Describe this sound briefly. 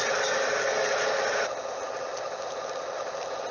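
Garden-scale model train running along its track, heard from on board: a steady mechanical rattling and whirring of wheels and drive.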